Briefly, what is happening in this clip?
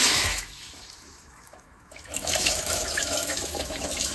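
Water running and splashing in a stainless steel sink as glutinous rice is rinsed in a plastic bowl and the rinse water is tipped out. It comes in three spells.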